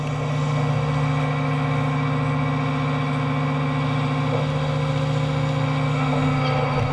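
Doosan Solar 255 LC-V excavator's diesel engine and hydraulics running steadily, heard close from on the machine as it swings with its timber shear raised: an even, low drone.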